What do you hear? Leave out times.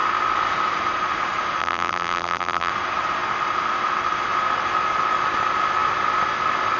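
Genuine Buddy 125 scooter's single-cylinder four-stroke engine running at a steady cruising speed: a constant, even-pitched drone over a steady rush of wind and road noise on a chest-mounted camera.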